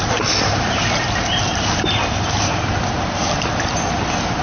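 Golden retriever swimming in an above-ground pool, its paddling faint and quiet, with a couple of soft ticks about half a second and two seconds in.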